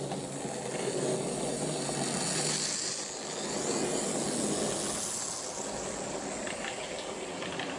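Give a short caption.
Model train running on the track.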